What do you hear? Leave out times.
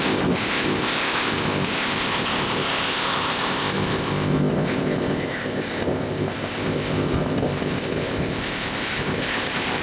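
Wind buffeting the microphone over the steady wash of breaking surf.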